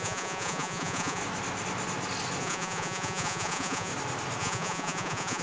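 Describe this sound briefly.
Coloured pencil shading on paper.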